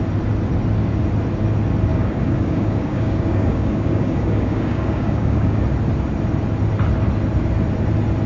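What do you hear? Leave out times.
Steady low rumble with an even hiss over it, outdoor background noise with no clear single source, and a couple of faint ticks.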